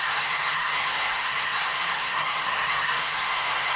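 Steady whir of the Jinsoku LC40 laser module's small cooling fan running with the machine idle, with a constant low hum and faint thin high tones under it.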